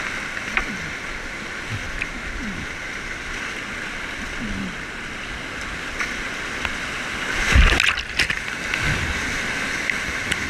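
Whitewater rapids rushing steadily around a kayak, with scattered splashes and knocks from paddle strokes and water hitting the boat. A heavier thump and splash about seven and a half seconds in is the loudest moment.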